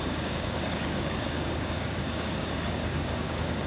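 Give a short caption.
Light aircraft's piston engine and propeller running steadily on the ground, heard from inside the cockpit.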